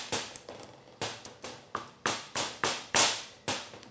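Wooden pestle pounding a thick batter of glutinous rice flour, green tea and mashed tofu in a ceramic bowl: about ten sharp strikes, two or three a second and unevenly spaced, crushing the lumps of tofu that remain.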